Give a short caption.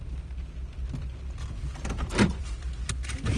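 Inside a parked car with the engine running: a steady low hum.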